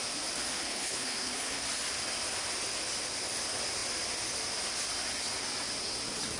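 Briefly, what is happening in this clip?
Steady rushing water noise from a large recirculating catfish tank, its surface churned by flow and aeration.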